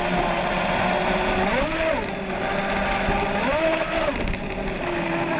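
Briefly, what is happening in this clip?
Proboat Miss Geico 29 RC catamaran under way: its 1500kv brushless electric motor whines steadily over the rush of water along the hull.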